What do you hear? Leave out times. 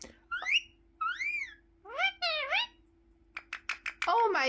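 Indian ringneck parakeet chattering: a string of chirps and short whistles, with several quick runs of rapid repeated notes.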